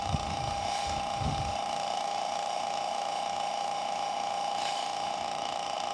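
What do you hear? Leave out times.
A/C vacuum pump running steadily, pulling vacuum on a car's air-conditioning system, with a few light knocks of handling.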